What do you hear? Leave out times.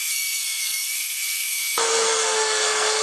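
Ryobi router with a flush trim bit running at speed and cutting along the curved edge of a plywood desk top: a steady high-pitched whine.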